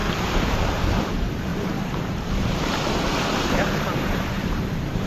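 Small waves washing up onto a sandy, shelly beach, the wash swelling and fading, with wind rumbling on the microphone.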